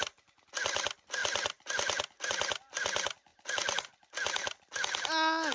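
Gel blaster firing in quick repeated bursts, a little under two a second, each a rapid rattle of shots. A longer burst near the end whines down in pitch as it stops.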